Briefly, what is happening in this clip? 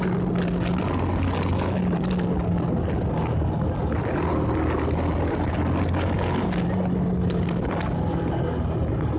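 Bajaj Pulsar motorcycle's single-cylinder engine running under way, with rushing wind noise.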